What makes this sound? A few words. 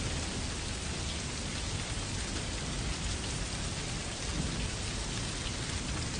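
thunderstorm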